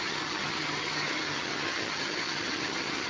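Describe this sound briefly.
Upright vacuum cleaner running steadily as it is pushed over carpet.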